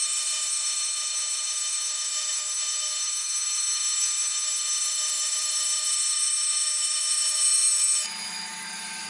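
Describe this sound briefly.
TIG welding arc buzzing steadily as a weld is run around a turbo-housing adapter.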